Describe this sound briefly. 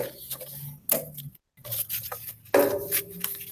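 Sheets of paper being handled, slid and pressed flat on a tabletop: rustling and scraping with several sharp crackles.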